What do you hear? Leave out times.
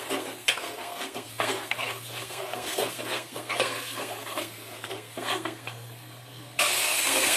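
Steel spoon stirring and scraping blended tomato into frying onions in a pan, with irregular clicks against the pan and light sizzling.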